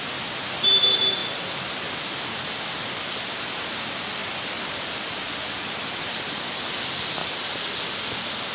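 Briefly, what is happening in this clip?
Heavy rain pouring steadily, an even hiss.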